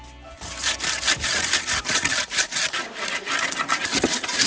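Raw sweet potatoes being rubbed hard against the ridged inside of a Hakka grinding bowl (擂钵), grating them to a pulp: a rapid rasping scrape, about three or four strokes a second.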